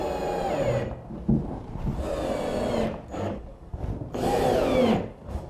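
Ryobi One+ cordless drill driving screws into a concealed door hinge: three short runs of motor whine, the pitch dropping at the end of each as the screw seats.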